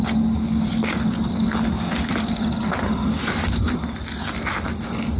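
Crickets chirping faintly, with a few soft clicks.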